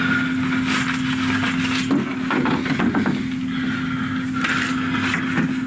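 Handling noise in a closet: rustling and scattered knocks as things on a shelf are moved about, over a steady low hum.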